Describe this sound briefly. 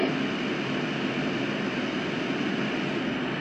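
Yogasleep Whish sound machine playing a steady noise sound through its speaker.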